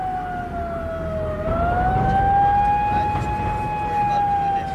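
A siren wailing, its pitch slowly sinking and then rising again about one and a half seconds in, over a low rumble.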